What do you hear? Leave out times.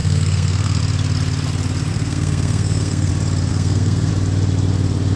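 Toro TimeCutter zero-turn riding mower and its two towed 22-inch push mowers running under mowing load, a steady engine drone.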